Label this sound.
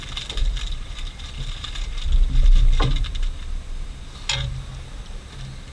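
wind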